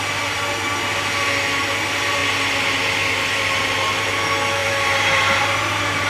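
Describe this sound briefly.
Steady whirring machine noise, like an electric motor or blower running.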